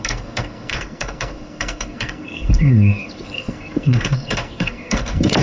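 Typing on a computer keyboard: quick, irregular key clicks. Near the end there is a single loud, sudden burst of noise.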